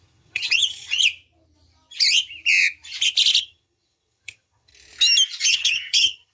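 Javan pied starling calling in short bursts of harsh, scratchy squawks and chatter, about four bursts separated by brief pauses.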